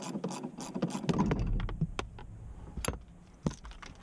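Ratchet wrench clicking in a quick run, about five clicks a second, as the rear shock's upper mounting bolt is backed off. About a second in it gives way to a low rumbling clatter, followed by a few single knocks.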